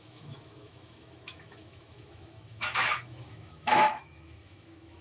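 Kitchen utensil clattering against an aluminium pressure cooker while peas are added: a small click about one and a half seconds in, then two short, loud metallic scrapes about three and four seconds in, the second with a brief ring.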